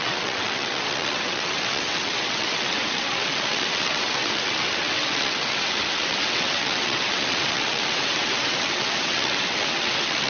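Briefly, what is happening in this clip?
Waterfall's rushing water: a loud, steady rush that holds without a break.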